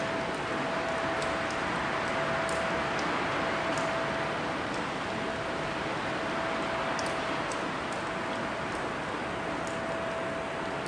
Rue Devant les Grands Moulins, Malmedy, Belgique - Morning ambience
Drone from the air conditionning system, water drops and a few birds.
Tech Note : Sony PCM-D100 internal microphones, wide position.